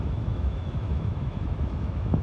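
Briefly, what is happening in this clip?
Freight train rolling past behind an electric locomotive: a steady rumble of wheels on the rails with occasional clatter, mixed with wind buffeting the microphone.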